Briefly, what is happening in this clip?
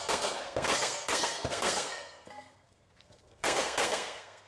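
A string of close-range gunshots from a competitor's firearm.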